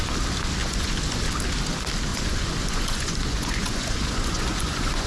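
Light rain falling: a steady hiss with scattered faint ticks of drops, over a low rumble.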